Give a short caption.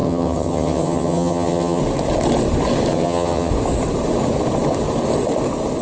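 Steady rain falling during a thunderstorm, a continuous even hiss.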